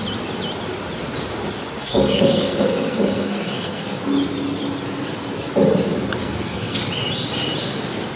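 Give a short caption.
Steady outdoor insect chorus, a constant high buzzing drone, with a few short chirps.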